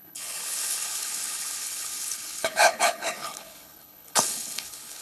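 Pancake batter frying in hot oil in a cast-iron skillet, sizzling. The sizzle starts suddenly a moment in and dies down, then comes back sharply about four seconds in.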